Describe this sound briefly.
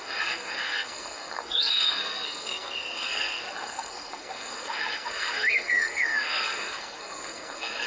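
Several wild birds calling and singing: short whistles, chirps and gliding notes, over a steady background hiss.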